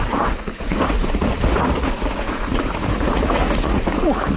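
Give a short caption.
Mountain bike riding fast down a rough dirt trail: tyres and frame clattering and rattling over rocks with constant quick knocks, and wind buffeting the microphone.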